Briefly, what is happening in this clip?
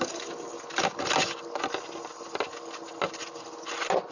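Hands scrubbing a Stihl FS38 string trimmer with a brush in a plastic tub of degreaser foam: irregular knocks and clatters as the trimmer's plastic housing, shaft and loop handle bump against the tub, with stretches of brush scrubbing. A faint steady hum lies underneath.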